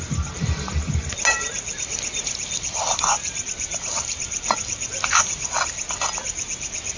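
Night insects chirping in a steady, high, fast-pulsing chorus. A sharp click comes a little under one and a half seconds in, and a few faint knocks of handling come later.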